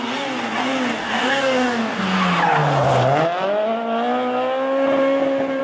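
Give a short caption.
Renault Clio R3 rally cars' naturally aspirated 2.0-litre four-cylinder engines at full stage pace, revs climbing and dropping through gear changes as the cars brake and accelerate through corners.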